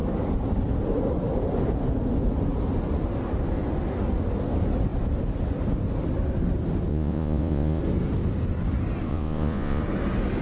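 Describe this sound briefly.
Embraer E175 jet's twin turbofans heard from the ground as it climbs away after takeoff: a steady, heavy rumble with a faint wavering whine above it, mixed with wind buffeting the microphone.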